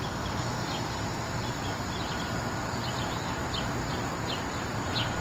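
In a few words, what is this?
bird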